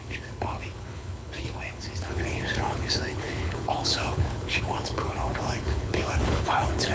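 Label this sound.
whispering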